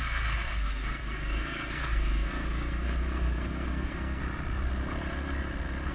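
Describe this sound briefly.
Dirt bike engine running steadily as the bike is ridden along a rutted mud track, with a heavy low rumble and no big revs.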